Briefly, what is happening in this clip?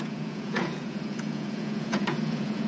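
50 A time-delay cartridge fuses being pressed into the spring clips of a rooftop unit's fused disconnect.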